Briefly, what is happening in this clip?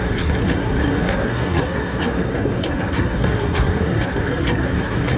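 Motorcycle riding at a steady cruise: engine and road rumble with wind on the microphone, broken by many small sharp ticks.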